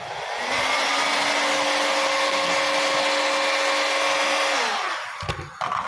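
Electric heat gun running: its fan spins up with a rising whine, blows steadily for about four seconds, then winds down with a falling pitch. A few short knocks and rustles near the end.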